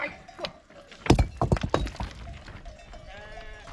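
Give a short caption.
A flock of sheep bleating.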